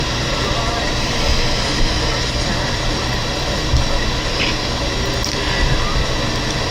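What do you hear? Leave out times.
A few faint, scattered clicks over low steady room hiss, from working a computer while editing.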